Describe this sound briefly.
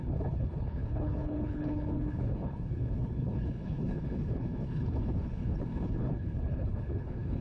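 Passenger train running steadily, heard from on board: a constant low rumble and rush of the moving carriage.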